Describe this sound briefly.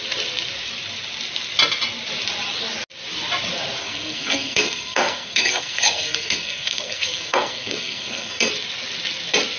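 Sliced onions and spices frying in oil in a wok with a steady sizzle, while a spatula stirs and scrapes them, knocking sharply against the pan many times at irregular intervals.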